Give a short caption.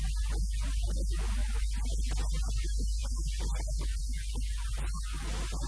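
Loud, steady electrical mains hum, a low buzz that runs unbroken and dominates the sound.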